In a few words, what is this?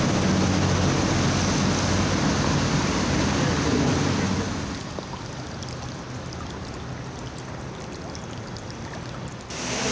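water main break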